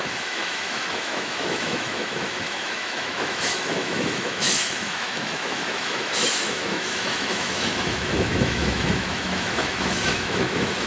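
Loaded coal hopper cars of a long freight train rolling past uphill, a steady rumble and clatter of steel wheels on the rails. Short high-pitched wheel squeals cut in a few times, and the rumble swells louder about seven and a half seconds in.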